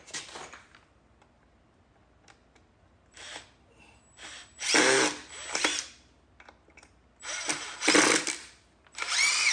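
Cordless impact driver driving three-inch deck screws through two-by-six boards and a plywood spacer, in a short burst at the start and then several runs of about a second each in the second half.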